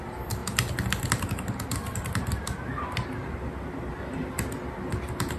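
Fingers typing on a compact white Bluetooth keyboard: soft, irregular key clicks in quick runs.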